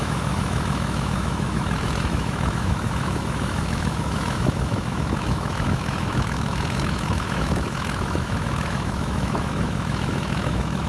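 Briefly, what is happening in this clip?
Class 31 diesel locomotive, its English Electric V12 engine, running under power, heard from alongside on the moving train: a loud, steady low rumble.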